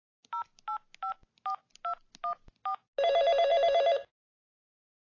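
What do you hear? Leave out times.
Telephone keypad dialing: seven short two-tone touch-tone beeps in quick succession.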